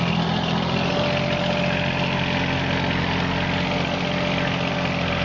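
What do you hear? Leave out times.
Yanmar AF-16 compact tractor's diesel engine running steadily under load while pulling a two-disc reversible plough through dry soil.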